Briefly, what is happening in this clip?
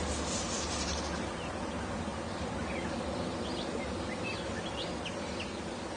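Wild birds calling.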